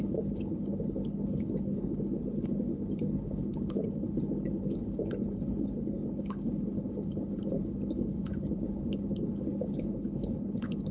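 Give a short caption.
Steady low hum and rumble of aquarium machinery, with one constant droning tone and scattered faint ticks.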